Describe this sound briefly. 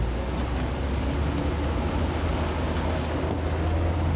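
Inside the cabin of a jeep driving on a rough, muddy track.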